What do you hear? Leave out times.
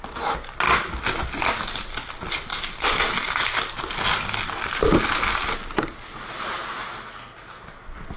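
Plastic packaging crinkling and rustling as it is handled.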